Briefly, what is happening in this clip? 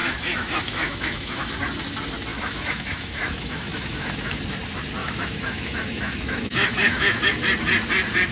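Potatoes, onion and chilli sizzling in oil in a steel wok.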